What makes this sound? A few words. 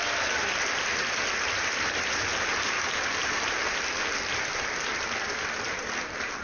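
crowd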